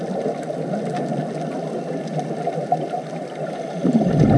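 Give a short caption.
Underwater sound from a diving camera.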